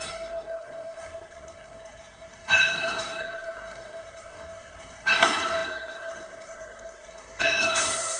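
The Dockyard turret clock's bell striking twelve, four even strokes about three seconds apart, each ringing on and dying away slowly under the next. A steady hiss joins after the last stroke near the end.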